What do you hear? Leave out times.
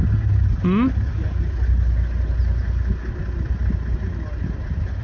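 A vehicle rumbling and jolting over rough ground, with many irregular knocks and bumps over a deep, uneven rumble.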